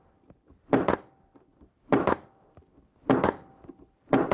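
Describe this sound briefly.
Pneumatic narrow crown staple gun firing staples into wooden beehive frame parts held in an assembly jig.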